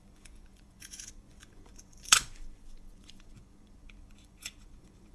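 Small pry tool scraping and clicking against the plastic case of a vape mod as its glued-in screen cover is worked loose, with one sharp snap a little over two seconds in.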